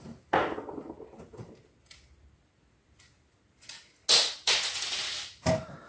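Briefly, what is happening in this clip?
Cover panel of a homemade switching power supply being unscrewed and lifted off its case: scattered knocks and clunks.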